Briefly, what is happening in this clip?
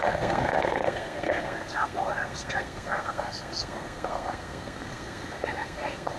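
A man whispering in short, broken phrases.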